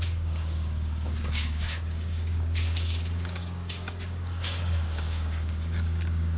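A motor vehicle's engine running steadily as a low hum, fading out near the end, with a few light clicks and knocks over it.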